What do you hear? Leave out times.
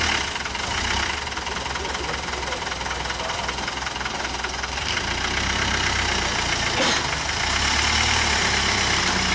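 Land Rover Defender 90 challenge truck engine running under load on a steep climb over a tree trunk, its revs rising and easing in several surges.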